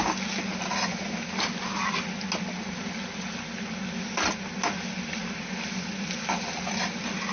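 Spatula stirring macaroni in a non-stick kadai, scraping and knocking against the pan about eight times, the loudest knock about four and a half seconds in, over a steady low hum.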